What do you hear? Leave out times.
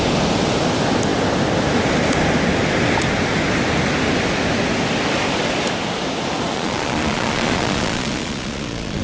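Ocean surf washing onto a sandy beach.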